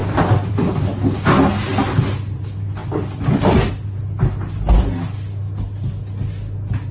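Items rustled and moved about inside an open double-door fridge-freezer, then the door pushed shut with a single thud about five seconds in, over a steady low hum.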